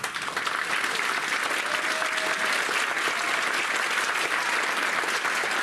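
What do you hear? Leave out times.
Audience applauding.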